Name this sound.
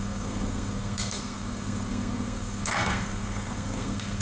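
clicks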